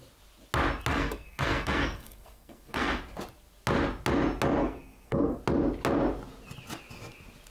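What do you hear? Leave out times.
Hammer blows on wood, nailing a wooden shelf and its brackets to a pine-board wall.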